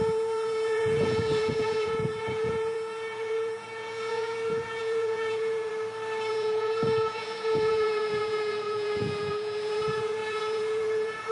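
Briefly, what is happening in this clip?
Electric random orbital sander running on a wooden tabletop.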